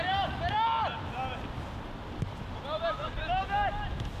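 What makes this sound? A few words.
shouting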